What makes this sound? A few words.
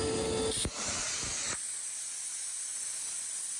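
air compressor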